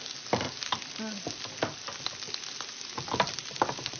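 Garlic fried rice sizzling in a hot stainless steel wok, a steady hiss. Over it come scattered sharp knocks, some ringing briefly, from a knife chopping scrambled egg on a wooden board.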